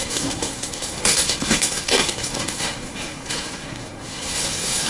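Clear plastic bag crinkling and rustling as a boxed toy is worked out of it, with two sharper, louder crackles about one and two seconds in.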